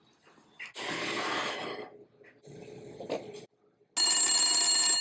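A telephone bell rings once, for about a second, about four seconds in, its tones lingering briefly as it stops. Before it, a softer hiss-like noise comes about half a second in.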